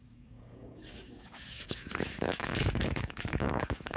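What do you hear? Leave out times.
Handling noise.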